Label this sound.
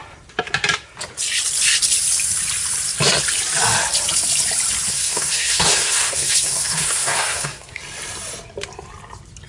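water tap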